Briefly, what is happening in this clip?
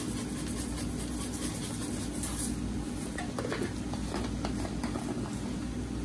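Seasoning shaken from a shaker bottle over a skillet of meat and onions.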